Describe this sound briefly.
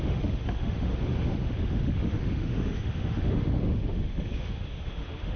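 Wind buffeting the microphone over the boat's twin outboard motors running while trolling, a loud rough rumble that swells and dips.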